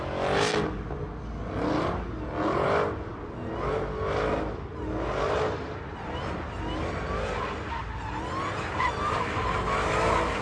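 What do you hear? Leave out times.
Dodge Charger SRT Hellcat's supercharged V8 revving up and dropping back again and again during a burnout, with the rear tyres squealing as they spin.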